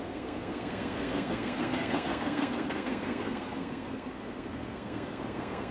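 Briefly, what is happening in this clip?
Double-stack intermodal freight train rolling past: a steady noise of steel wheels on the rails, with several brief high-pitched wheel squeals.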